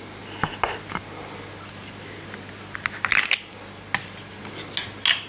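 Short sharp clicks and knocks of a small black plastic enclosure being handled: a loudest cluster of clicks about three and a half seconds in as the lid comes off, and a couple more as the open box is set on the pocket scale's metal pan.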